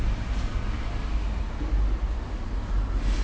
cologne, thürmchenswall, rubble slide
stones sliding down a rubble slide
soundmap nrw: social ambiences/ listen to the people in & outdoor topographic field recordings
July 2009